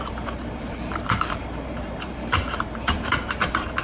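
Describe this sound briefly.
P-51 folding military can opener cutting around the lid of a steel food can: a long irregular run of sharp clicks and crunches, one for each short rocking stroke that punches the blade through the lid.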